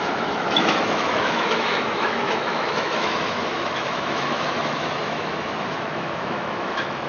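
Hi-rail vegetation spray truck running along the rails while it sprays: a steady rushing noise that eases off slightly, with a few faint clicks.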